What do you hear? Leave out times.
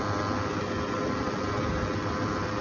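Ultralight trike's pusher engine and propeller running steadily at takeoff power through liftoff and climb-out, a constant drone with a strong low hum and wind rush.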